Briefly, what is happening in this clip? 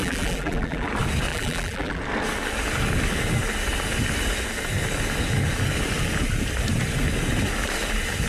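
Wind buffeting an action camera's microphone over the rumble and rattle of a Trek Top Fuel mountain bike rolling along dirt singletrack, with scattered sharp clicks.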